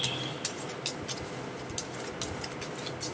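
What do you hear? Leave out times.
A deck of tarot cards being shuffled by hand.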